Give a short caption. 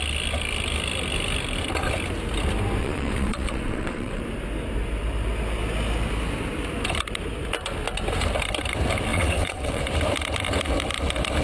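Riding noise from a bicycle-mounted camera: a steady rumble of wind on the microphone and tyres on the road, with knocks and rattles from the mount now and then.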